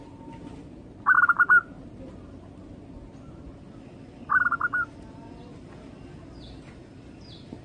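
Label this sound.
dove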